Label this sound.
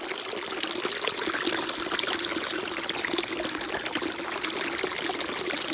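river water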